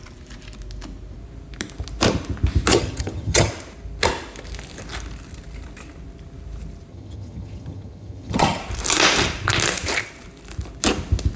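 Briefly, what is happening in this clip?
Sticky slime being squished and kneaded by hand.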